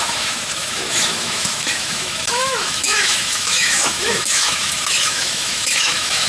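Chicken curry sizzling in a metal kadai over a wood fire while a metal ladle stirs it. Several sharp clicks in the second half are the ladle scraping and knocking against the pan.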